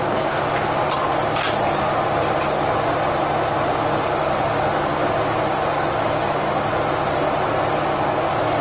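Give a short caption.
Steady ventilation hum filling the room.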